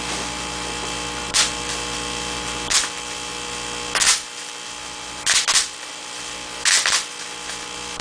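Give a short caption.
Irregular sharp clicks and snaps, some single and some in quick clusters, from a small object being handled, over a steady electrical mains hum.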